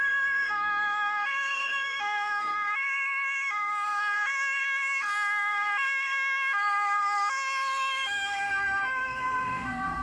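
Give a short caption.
Police car's two-tone siren alternating steadily between a high and a low note, getting louder as the car approaches.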